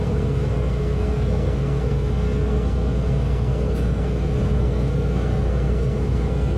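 Electric train heard from inside the carriage as it moves off from a station: a steady low rumble of the running train with a faint steady hum over it.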